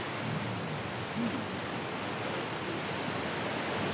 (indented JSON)
{
  "title": "Berriedale Ave, Hove, UK - Portslade beach",
  "date": "2020-01-08 14:05:00",
  "description": "Foggy, rainy afternoon in January with friends at the seafront.",
  "latitude": "50.83",
  "longitude": "-0.19",
  "timezone": "Europe/London"
}